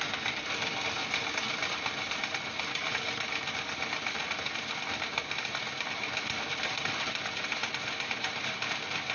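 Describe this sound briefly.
Ridgid drain-cleaning machine running, feeding its steel spiral cable through a drain pipe to clear a clog. The cable scrapes and rattles.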